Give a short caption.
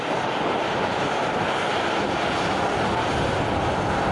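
Boeing 737-800's CFM56-7B jet engines running at taxi power as the airliner taxis past: a steady loud whine and rush.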